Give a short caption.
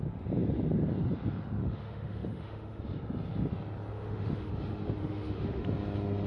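The magniX eCaravan, a Cessna 208B Grand Caravan retrofitted with a 750-horsepower all-electric motor, flies by overhead just after takeoff.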